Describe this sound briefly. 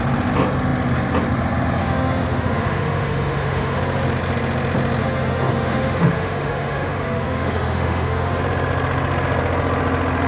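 Komatsu mini excavator's diesel engine running steadily as the machine crawls onto a flatbed trailer.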